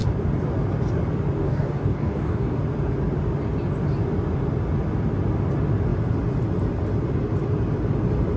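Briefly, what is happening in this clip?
Steady cabin noise inside an Airbus A220-300 airliner in flight: a constant low rush of airflow and engine noise that does not rise or fall.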